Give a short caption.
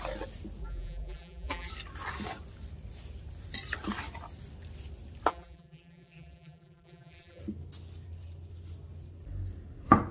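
A spoon stirring and scraping food in a metal cooking pot in irregular strokes.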